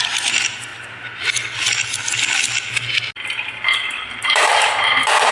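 Glass marbles rolling and clinking against a wooden spiral track and each other. About three seconds in it cuts to a stream of glass marbles rattling down a wavy wooden track, which gets louder for the last second or so.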